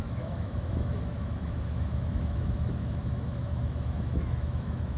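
Steady low rumble of a paddlewheel riverboat's engine as the boat cruises past.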